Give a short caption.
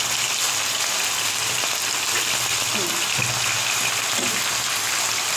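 Chicken seekh kebabs shallow-frying in hot oil in a non-stick pan, making a steady sizzle, with a few soft knocks from the spatula as they are turned over.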